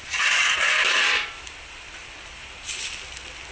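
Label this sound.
spatula stirring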